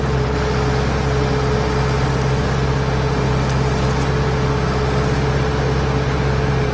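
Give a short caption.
Case IH Farmall 75C tractor's four-cylinder diesel engine running steadily at working revs.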